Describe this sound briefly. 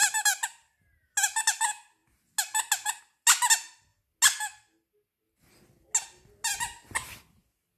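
Squeaker in a plush monkey toy squeezed over and over.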